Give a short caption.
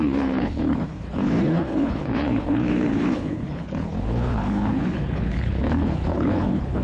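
Dirt bike engine being ridden hard, its revs rising and falling over and over with the throttle.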